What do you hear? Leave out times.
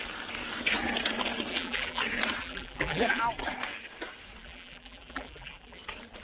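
Mountain bike rolling down a rutted, rough dirt trail: tyre noise over the dirt with frequent rattles and knocks from the bike, and wind on the microphone.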